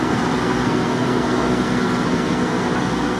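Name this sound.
diesel locomotive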